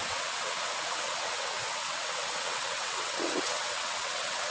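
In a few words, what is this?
waterfall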